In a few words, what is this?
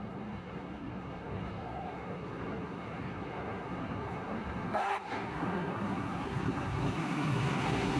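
electric train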